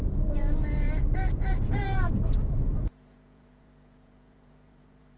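Low traffic rumble heard from inside a car, with a short wavering voice over it for about two seconds. About two and a half seconds in, the sound cuts off abruptly to a faint steady hum.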